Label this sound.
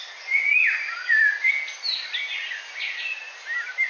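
bird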